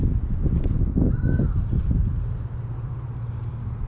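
Wind buffeting the camera microphone: a loud low rumble that rises and falls in gusts.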